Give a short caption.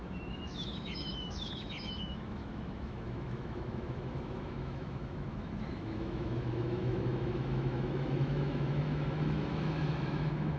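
Steady city traffic noise.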